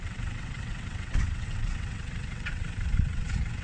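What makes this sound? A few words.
truck engine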